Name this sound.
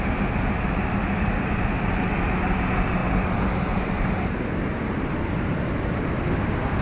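rushing noise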